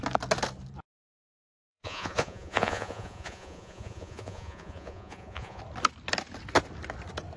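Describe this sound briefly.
Skateboard wheels rolling on smooth concrete, broken by a string of sharp clacks and slaps of the board against the ground as tricks are tried and landed.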